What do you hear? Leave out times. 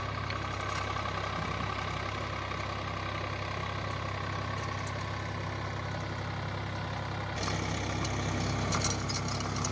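Swaraj 744 XT tractor's three-cylinder diesel engine running steadily under load while pulling a rotary tiller through soil.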